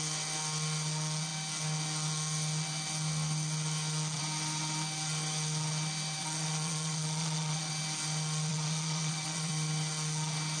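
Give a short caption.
CNC2418 desktop router's spindle running while its pointed engraving bit mills traces into a copper-clad circuit board. It is a steady motor hum with a high cutting hiss, swelling and dipping slightly in loudness as the head moves along the tool path.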